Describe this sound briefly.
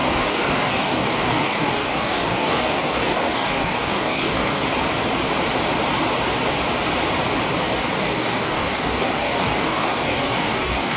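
Steady, even rushing of water and wind along a moving cruise ship, unchanging throughout.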